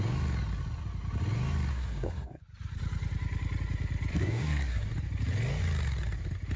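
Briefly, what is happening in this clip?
Triumph Thruxton 1200's 1200 cc parallel-twin engine idling with a steady pulsing beat.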